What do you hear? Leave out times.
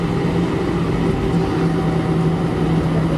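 Cabin drone of an Airbus A319 taxiing after landing.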